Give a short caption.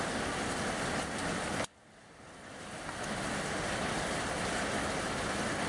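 Steady rain falling on a paved courtyard and its plants, an even hiss.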